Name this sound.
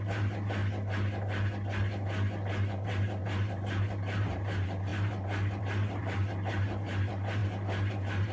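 washing machine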